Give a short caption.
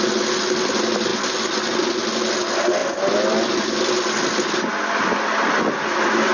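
Steel knife blade being rubbed back and forth by hand with an abrasive to scour off rust, a steady scratchy scraping over a steady machine-like hum.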